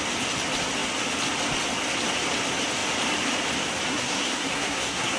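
Heavy rain pouring steadily onto a road and the surfaces around it, an even hiss with no break.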